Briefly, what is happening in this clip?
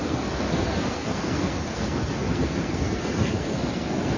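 Sea surf breaking and washing up a sandy beach as a steady rush of noise, with wind buffeting the microphone.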